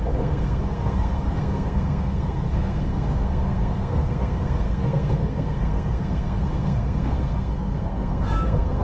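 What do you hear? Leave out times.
Passenger train running at speed, heard from inside the coach: a steady, even rumble with a few faint clicks from the wheels.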